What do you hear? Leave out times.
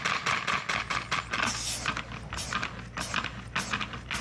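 Homemade compressed-air reciprocating engine with a brass cylinder and valve running.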